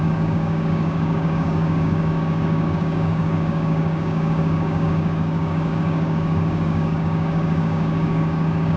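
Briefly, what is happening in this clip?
Heavy diesel tractor engine of a Case IH Quad Track 485 running steadily under load, heard from inside its cab, a constant low drone with a strong steady hum.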